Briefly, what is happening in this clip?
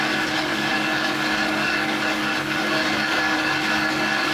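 3D printer running a print.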